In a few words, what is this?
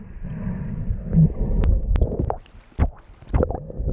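water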